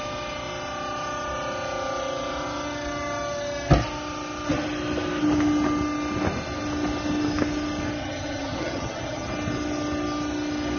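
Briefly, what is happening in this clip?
Vertical hydraulic baler's electric motor and hydraulic pump running with a steady hum.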